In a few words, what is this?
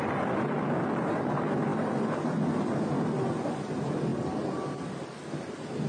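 thunderstorm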